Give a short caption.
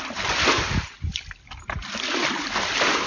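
Muddy water splashing again and again as a yellow plastic container scoops it from a shallow rice-paddy channel and throws it out, bailing the pool.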